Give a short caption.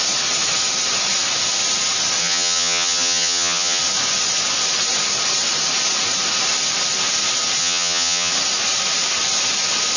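Compressed-air gravity-feed spray gun hissing steadily as it sprays clear coat at about 25 psi, with faint steady tones underneath.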